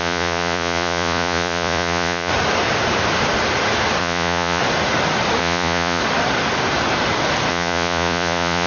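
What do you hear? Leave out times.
Rocky forest stream rushing over stones and small rapids: a steady, even rush of water.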